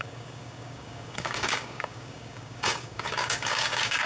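Plastic soft-bait packet crinkling and crackling as it is handled, in short bursts from about one and a half seconds in, turning to dense crinkling near the end.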